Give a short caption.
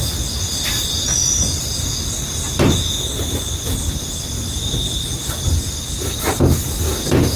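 Night insects chirping steadily.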